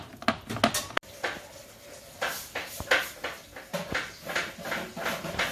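A dog licking ice cream from a plastic bowl, quick wet laps about five a second that knock the bowl. After about a second these give way to fainter, irregular clicks and taps.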